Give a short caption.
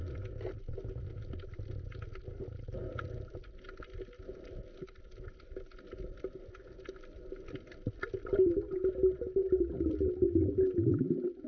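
Muffled water sloshing and bubbling.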